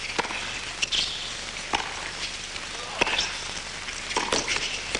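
Tennis balls struck by rackets in a baseline rally on a hard court: a few sharp pops about a second and a half apart over a low crowd hush.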